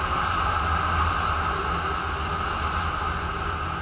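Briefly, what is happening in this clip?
Polaris Sportsman 550 ATV's single-cylinder engine running under way.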